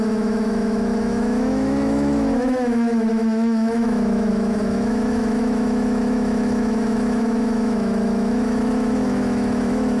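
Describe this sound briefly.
FPV quadcopter's electric motors and propellers whining steadily, heard from on board the drone. The pitch shifts with the throttle.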